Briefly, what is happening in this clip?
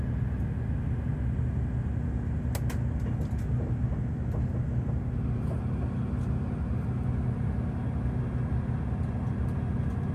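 Steady low rumble of a moving vehicle, even and unchanging, with a few faint ticks over it.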